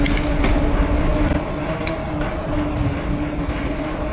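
Mountain bike rolling at speed over a paved street: a steady hum from the moving bike with a low wind rumble on the microphone and a few light rattles.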